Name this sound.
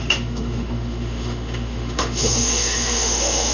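water tap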